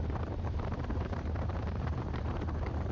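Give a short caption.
Steady drone of a small propeller plane's engine and propeller heard from inside the cabin.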